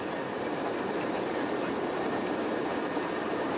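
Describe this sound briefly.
Narrow-gauge park railway train rolling steadily along its track, heard from an open passenger car: an even rumble of wheels on rails.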